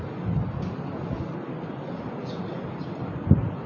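Steady hall room noise with low thumps of a microphone being handled, the sharpest and loudest about three and a half seconds in, as it is positioned on its stand.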